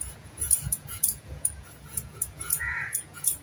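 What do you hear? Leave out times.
A potato being peeled against a boti, a curved blade fixed on a wooden base: a run of small scraping ticks as the skin is pared away.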